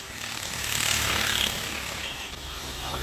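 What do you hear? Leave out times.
Motor vehicles going past, each swelling and fading.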